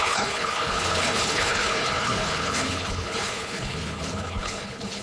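Hot noodle cooking water poured from a ladle into a stainless steel pot of oil and tomato and pepper paste. It splashes at first, then runs on as a pouring, trickling hiss that slowly dies away.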